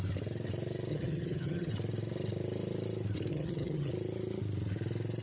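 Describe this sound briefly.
Motorcycle engine running steadily while riding, its pitch shifting slightly a couple of times.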